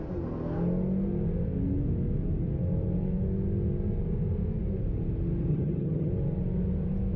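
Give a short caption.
Honda Accord Sport 2.0T's turbocharged four-cylinder accelerating hard down a drag strip, heard from inside the cabin with revs climbing again and again.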